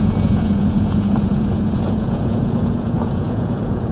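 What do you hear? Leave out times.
Toyota Hilux pickup truck driving away, its engine running with a steady note that slowly fades as it moves off.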